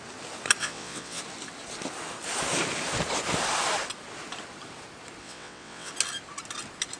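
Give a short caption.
Camp gear handled on a wooden slat table.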